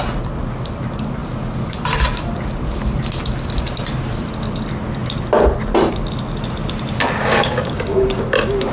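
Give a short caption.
Irregular clinks and taps of long metal fire chopsticks picking up and setting down pieces of charcoal, with the charcoal pieces knocking against each other as they are stacked. There are a few quick clusters of clinks late on.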